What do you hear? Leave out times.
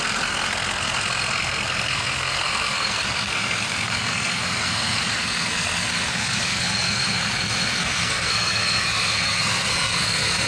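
A 2004 Ford F350 Super Duty's 6.0-litre V8 diesel engine idling steadily.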